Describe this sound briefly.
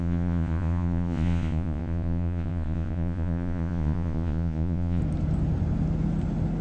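Volvo B7RLE bus's seven-litre six-cylinder diesel running under way, heard from inside the passenger cabin as a steady low drone with road noise.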